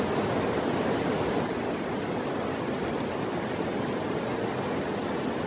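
Shallow mountain river rushing steadily over stones.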